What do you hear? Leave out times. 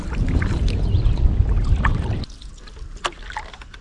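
Canoe being paddled: paddles dipping and splashing in the water, with wind rumbling on the microphone.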